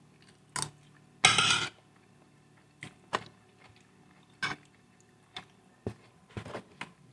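Spoon and fork clinking and scraping against a plate while eating: scattered short, sharp clicks, with one louder noise lasting about half a second near the start.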